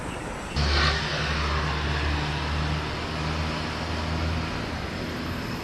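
Road traffic noise: a truck passing, then a steady low engine hum that starts abruptly about half a second in and eases off near the end.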